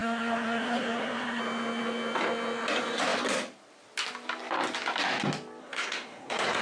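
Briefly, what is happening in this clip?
Sizzix Switch Plus electric die-cutting machine running, its motor humming steadily and quietly as the rollers draw an embossing folder and plates through, with a few clunks.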